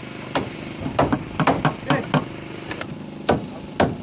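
Hammer blows on wooden formwork boards: about ten sharp knocks at irregular spacing, some in quick pairs, over a steady low engine hum.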